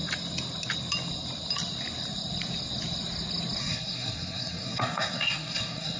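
A man chewing food, with small wet mouth clicks, over a steady high trill of crickets. About five seconds in comes a sharp clink, then a smaller one.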